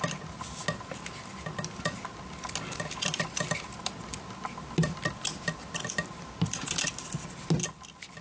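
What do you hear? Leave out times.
Handling noise of a leather camera hand strap being threaded and pulled through its holder on a DSLR with a battery grip: scattered rustles, taps and small clicks of the strap and its metal fittings against the camera body.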